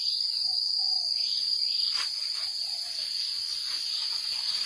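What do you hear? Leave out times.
Jungle insects, crickets or cicadas, holding one steady high-pitched buzzing note. A few faint snaps or cracks come through the vegetation now and then.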